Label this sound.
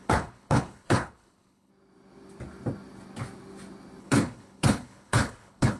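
hammer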